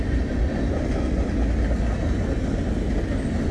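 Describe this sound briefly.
Empty open-top freight cars of a CSX trash train rolling past: the steady, loud noise of steel wheels running on the rails, with no pause.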